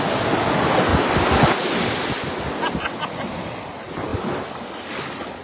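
Small waves breaking and washing up over the shallows at the shoreline: the wash swells over the first two seconds, then eases. Wind buffets the microphone.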